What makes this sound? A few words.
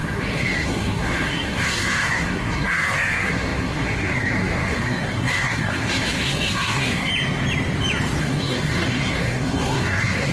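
crow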